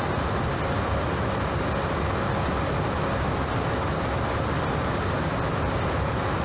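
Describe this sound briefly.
Steady rushing noise with a faint, constant hum and whine, unchanging throughout.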